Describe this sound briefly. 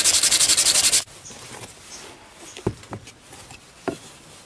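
Quick runs of hammer taps on a steel wedge being driven into the top of a hatchet's wooden handle through the eye of the head, with a metallic ring, stopping briefly several times.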